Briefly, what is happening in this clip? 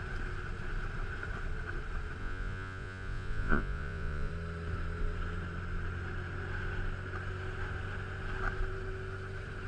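Honda CB1000R's inline-four engine running steadily at cruising speed, with wind rushing past.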